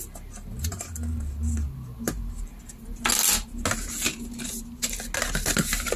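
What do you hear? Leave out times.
Small metal craft scissors making a few quiet snips in printed card stock.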